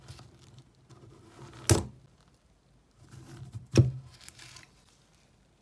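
Handling noise as a small DC drill motor is pried apart with pliers: rustling and scraping, with two sharp metal clicks about two seconds apart, the loudest sounds here.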